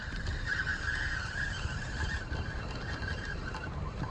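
Spinning reel with a 5.1:1 gear ratio being cranked to retrieve line with a small fish on, its gears giving a steady whir that stops briefly near the end and starts again.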